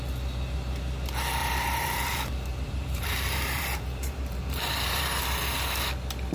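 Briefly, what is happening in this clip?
Marking paint applicator wand spraying white paint in three short hissing bursts, without aerosol propellant, over a steady low engine hum.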